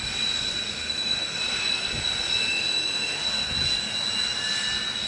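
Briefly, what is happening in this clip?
Kawasaki T-4 jet's Ishikawajima-Harima F3 turbofans starting: a turbine whine rising slowly in pitch.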